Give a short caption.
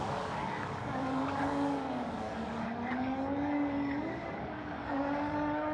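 Drift car engine revving hard, its pitch swinging up and down as the throttle is worked, with tires squealing as it slides.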